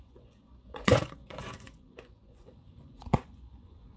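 Edible clay crunching loudly once while being chewed, about a second in, then a sharp click a little after three seconds.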